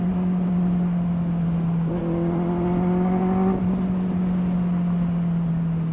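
Benelli 600i's inline-four engine running through dual SC Project slip-on exhausts while riding, a loud steady note whose pitch rises slightly twice and then eases down over the last couple of seconds as the throttle is rolled off.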